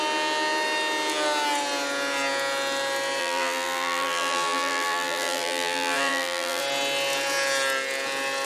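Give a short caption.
Benchtop thickness planer running under load as Douglas fir boards are fed through: a steady high motor whine made of several tones, sagging slightly in pitch a few times as the cutterhead bites into the wood.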